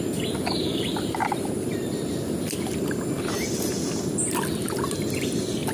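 Muddy water sloshing in a plastic tub as a hand moves through it: a steady low rush with a few light clicks.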